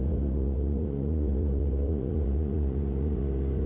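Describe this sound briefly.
Kawasaki ZX-25R's high-revving inline-four through an R9 aftermarket exhaust, its note falling steadily as the bike decelerates, with a few short dips and rises in pitch on the way down.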